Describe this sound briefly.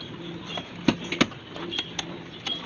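Intermittent clicks, taps and knocks of a screwdriver and plastic air-intake parts being handled and snapped back into place.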